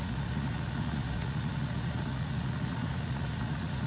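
Steady low hum with no speech, the background noise left once the talking stops.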